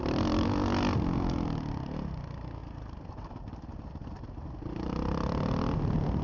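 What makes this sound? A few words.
dirt bike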